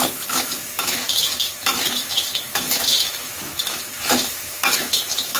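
Metal spatula scraping and knocking against a wok as red-eye snails in their shells are stirred through sambal, in repeated irregular strokes, over a steady sizzle of frying.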